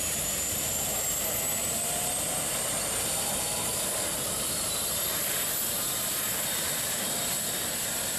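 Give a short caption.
Eurocopter EC135T2+ helicopter starting up.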